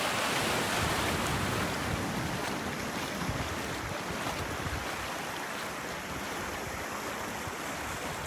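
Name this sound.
ocean waves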